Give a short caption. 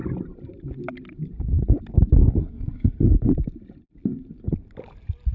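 Sea water sloshing and splashing over a camera housing bobbing at the surface, dipping in and out of the water in irregular gurgling surges.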